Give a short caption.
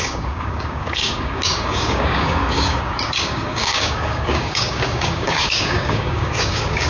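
A person eating chicken close to the microphone: biting and chewing, with many short, irregular wet clicks and smacks.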